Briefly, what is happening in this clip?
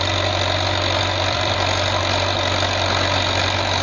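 Mahindra Yuvo tractor's diesel engine running steadily under load, pulling a rotavator through hard soil.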